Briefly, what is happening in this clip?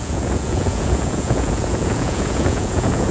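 Wind buffeting the microphone on the deck of a ferry under way, over the steady running of its engines. The noise is heavy and low, swelling and easing in gusts.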